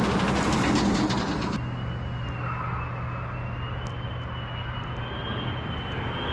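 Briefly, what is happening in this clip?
Heavy trucks passing on a highway.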